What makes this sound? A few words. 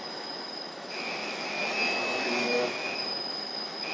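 hoist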